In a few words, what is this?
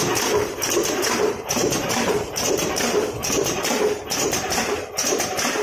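packing machine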